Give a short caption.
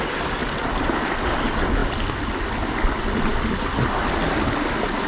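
River water flowing steadily, an even rushing hiss.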